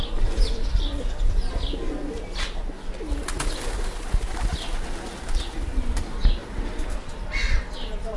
Pigeons in baltimarket near Baltijaam
Pigeons and local customers passing by. (jaak sova)